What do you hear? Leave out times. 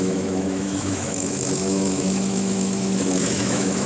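Petrol walk-behind rotary lawn mower engine running steadily while mowing grass. It swells louder and eases off several times as the mower moves about the yard.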